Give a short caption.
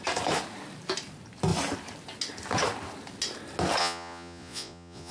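Metal tongs tossing rice noodles in a stainless steel mixing bowl.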